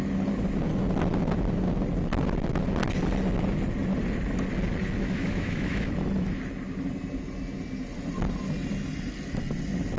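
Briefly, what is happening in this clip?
Steady, loud rumble of riding a bicycle through city streets, heard on the bike-mounted camera's microphone, with passing traffic.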